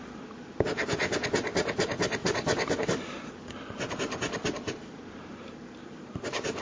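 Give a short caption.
A coin scratching the latex coating off a paper scratch-off lottery ticket in quick back-and-forth strokes, in three or four spells with short pauses between.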